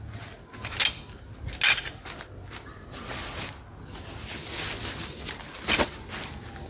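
Nylon groundsheet and packed gear sacks being handled: soft rustling of the fabric, with several sharp crinkles or taps, the loudest about one and a half seconds in.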